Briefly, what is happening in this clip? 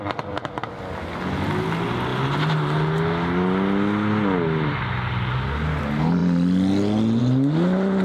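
Sports cars accelerating hard past one after another, engines revving up through the gears with rising pitches that drop at each shift.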